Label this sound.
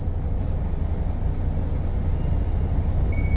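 metal pans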